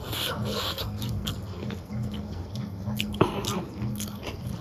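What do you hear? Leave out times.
Close-miked chewing of a mouthful of rice and dal eaten by hand, with many short wet clicks and smacks of the mouth, and soft squishes of fingers mixing rice on a steel plate.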